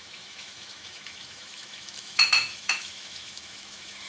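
Mutton and sliced tomatoes frying in hot oil in a non-stick pan, a steady sizzle. About halfway through come two sharp ringing clinks about half a second apart.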